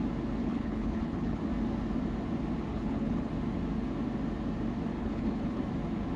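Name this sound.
wood stove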